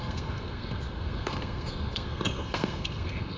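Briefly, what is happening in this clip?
Tennis ball being struck by rackets and bouncing on the court during a rally.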